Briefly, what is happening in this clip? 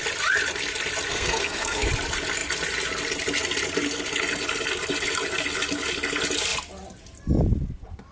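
A thin stream of water pouring into a clear plastic storage tub with a gravel bed, splashing steadily as the tub fills.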